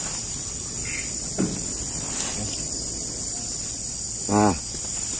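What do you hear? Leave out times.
Crickets chirring steadily in a high, continuous drone.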